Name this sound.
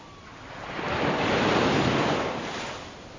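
ocean waves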